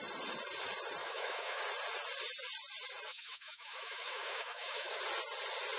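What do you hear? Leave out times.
A gas torch's flame hissing steadily, a high-pitched, even rush.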